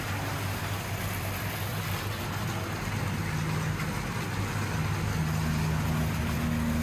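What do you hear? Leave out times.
Road traffic: motor vehicles running and going by, with a steady hiss under it. One engine grows louder.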